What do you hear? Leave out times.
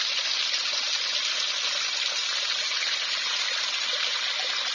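Shallow rocky stream with water tumbling over stones in a small cascade, a steady rush of water.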